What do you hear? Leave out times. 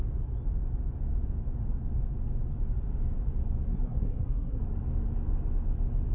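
Steady low road and engine rumble heard inside a Ford Super Duty pickup's cab at highway speed.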